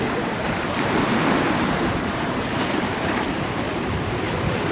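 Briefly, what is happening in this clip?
Steady wind with rough, choppy water washing against the bank, the gusts buffeting the microphone.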